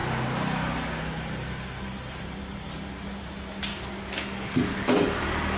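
Scissors snipping through a sheet of black vinyl upholstery material, giving a few short sharp clicks about three and a half seconds in; the loudest click comes about four and a half seconds in as the scissors are set down on the sheet. A steady low hum runs underneath.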